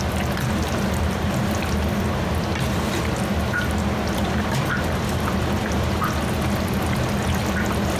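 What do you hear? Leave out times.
Pork adobo simmering in its sauce in a pan, bubbling steadily with small scattered pops over a low steady hum.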